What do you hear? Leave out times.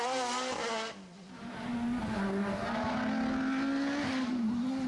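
Osella PA9/90 sports-prototype race car engine revving hard.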